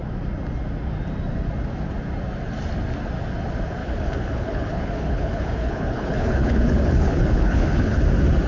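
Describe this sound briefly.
City street traffic: a steady rumble of passing vehicles.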